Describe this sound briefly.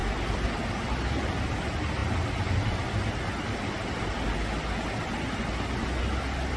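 Rocky stream rushing over small cascades: a steady, even rush of water.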